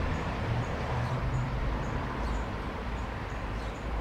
Escher Wyss, Zürich, Sound and the City - Sound and the City #20
In den Kleingärten rund um das Nagelhaus, einer der letzten Liegenschaften aus dem 19. Jahrhunderts in diesem Stadtgebiet, haben sich Städter niedergelassen: Stadtvögel, ihr Gesang ist ohrenbetäubend. Stadtvögel singen lauter als Landvögel, darüber kann hier kein Zweifel bestehen. Der Verkehrslärm der viel befahrenen Ausfallstrasse ist in längeren Perioden rhythmisiert, gegeben durch die Phasen der Ampeln. Keine Grüne Welle. Plötzlich surrt eine fette Fliege durch das Klangbild.
Art and the City: Pierre Haubensak (Netz, 2011)
Industriequartier Hard, Zurich, Switzerland, 18 July 2012, 20:40